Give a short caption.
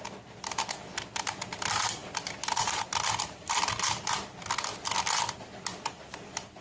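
Face-turning octahedron puzzle being turned by hand.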